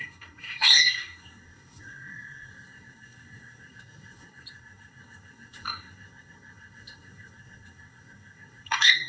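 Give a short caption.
Pet parrots, an African grey among them, squawking and chattering.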